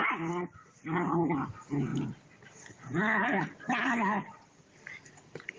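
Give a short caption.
Two-month-old German shepherd puppy barking in play.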